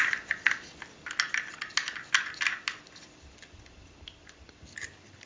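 Hard plastic parts of a Scosche Magnetic E2 Dash Window phone mount clicking and rubbing as they are pressed and twisted together by hand. Quick small clicks come over the first three seconds, then a few fainter, sparser ones.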